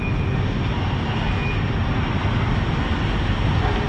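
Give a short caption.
Steady low rumble of city road traffic.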